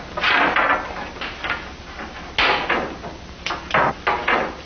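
Wooden boards knocking and clattering against a workbench as long boat battens are handled: a cluster of knocks early, one sharp knock near the middle, and several more near the end.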